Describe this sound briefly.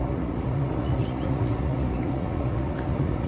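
Steady low room hum, with a few faint clicks of a glass conical flask being handled under a burette.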